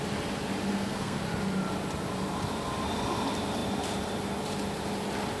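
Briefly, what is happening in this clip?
Steady, unchanging mechanical drone with a constant low hum.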